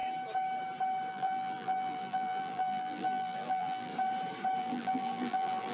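Level-crossing warning bell ringing steadily, about two strikes a second. From about five seconds in, the rumble of an approaching train grows beneath it.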